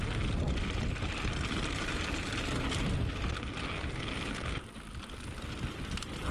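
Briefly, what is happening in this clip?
Mountain bike rolling fast down a gravel road, its tyres crunching over loose gravel and the frame rattling, with wind buffeting the action-camera microphone.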